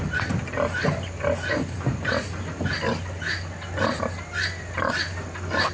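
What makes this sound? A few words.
pig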